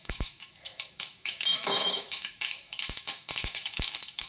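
Mustard seeds popping and spluttering in hot oil in a small kadai: irregular sharp pops, with a brief louder burst of sizzling about two seconds in. The popping marks the tempering stage, the seeds bursting as the oil is hot enough.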